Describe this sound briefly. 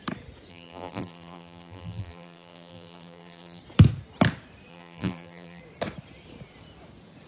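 A Gaelic football thudding as it is kicked and caught in goalkeeper gloves: about ten sharp thuds spread out.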